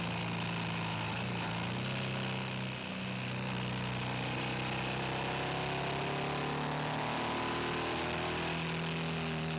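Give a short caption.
BMW R1200RT's air/oil-cooled flat-twin engine running on the move.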